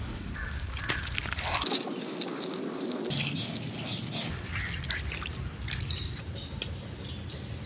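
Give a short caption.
Small hand-work sounds from a child's bicycle wheel being restored, in several short takes.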